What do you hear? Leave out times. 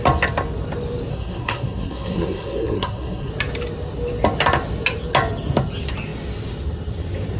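Scattered sharp metallic clicks and clinks as a torque wrench socket is fitted onto the lug nuts of an alloy wheel and the nuts are tightened, over a low steady hum.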